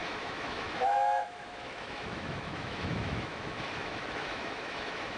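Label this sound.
steam whistle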